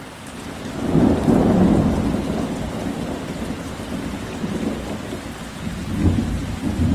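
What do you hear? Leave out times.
Heavy rain falling steadily.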